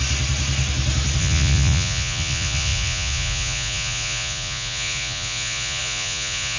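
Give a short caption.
Small corded handheld power tool working a metal exhaust part: a steady hissing whir.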